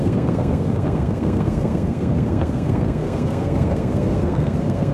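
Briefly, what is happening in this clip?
Honda FourTrax Foreman Rubicon ATV's single-cylinder engine running steadily under way, mixed with heavy wind buffeting on the microphone.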